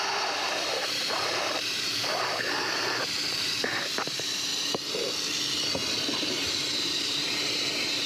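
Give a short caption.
Pressure washer spraying soapy water through a foam-cannon lance against a wheel well, tire and frame: a steady loud hiss of spray over a steady hum.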